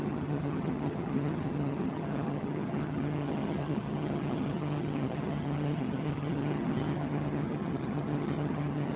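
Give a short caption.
Bombardier-built TTC T1 subway train approaching slowly through the tunnel: a steady low rumble in the underground tunnel.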